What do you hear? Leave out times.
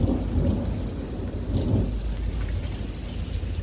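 Rolling thunder rumbling over steady heavy rain.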